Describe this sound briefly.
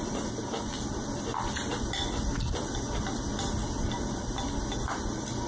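Chopsticks clicking against a ceramic bowl as noodles are stirred and picked up, with scattered sharp clicks over the low, wet sounds of chewing noodles.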